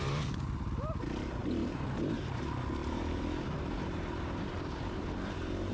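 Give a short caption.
Dirt bike engine running under way as the bike is ridden along a sandy desert trail, its note rising and easing with the throttle.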